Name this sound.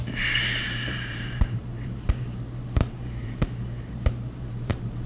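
clicks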